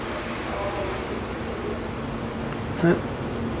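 Crickets chirring in a steady, high-pitched trill that carries on unbroken.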